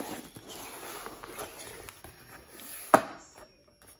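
Cardboard mailer box being opened by hand: rustling and scraping of the card, with one loud, sharp snap a little past two and a half seconds in as the lid comes free.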